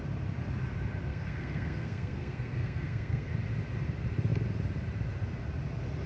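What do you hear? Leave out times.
Steady rumble of road traffic passing on a city street.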